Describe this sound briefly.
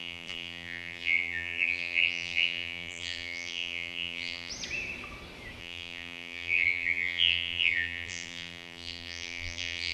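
Birds chirping and singing in bursts, with quick runs of repeated notes, over a faint steady hum.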